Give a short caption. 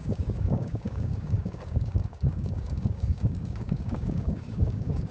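Strong wind buffeting the microphone on a sailing yacht's deck, with a slack sail flapping in the wind and giving irregular knocks.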